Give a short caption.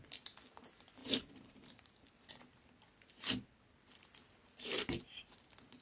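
Bubbly slime squeezed and stretched by hand, its trapped air bubbles popping in faint, irregular crackles and snaps.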